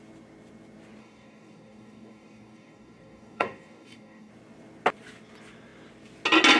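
Two single sharp knocks, then, near the end, a glass slow-cooker lid clattering as it is set down on the rim of the ceramic crock, the loudest sound.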